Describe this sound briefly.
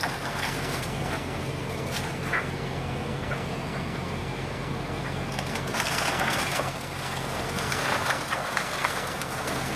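Excavator bucket crushing and tearing apart a house's wooden framing and roof, with wood cracking and splintering over the steady hum of the excavator's diesel engine.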